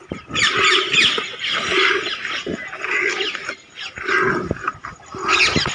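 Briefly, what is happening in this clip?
Rhythmic squirts of milk hitting a steel pail as a water buffalo is hand-milked, in a farmyard with birds calling and chirping throughout.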